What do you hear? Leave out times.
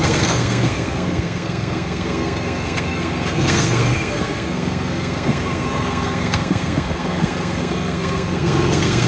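An engine running steadily.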